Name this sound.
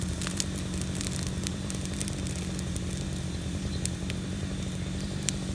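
fire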